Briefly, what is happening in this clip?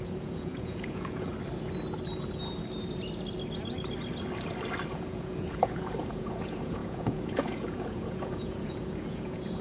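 Canoe paddles dipping and pulling through calm water, with trickling drips and a few soft knocks, over a steady low hum.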